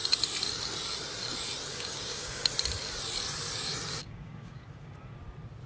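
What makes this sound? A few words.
spray can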